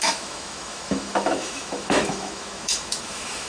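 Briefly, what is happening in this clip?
A series of sharp metallic clinks and clanks.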